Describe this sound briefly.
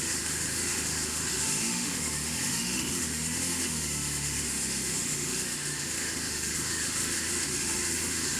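Yamaha 70 hp fuel-injected four-stroke outboard idling in neutral out of the water, its exhaust coming straight out through the propeller, which makes it louder than it runs in the water. The tone wavers briefly a couple of times.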